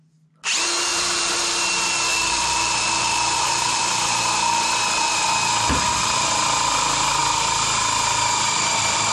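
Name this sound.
cordless drill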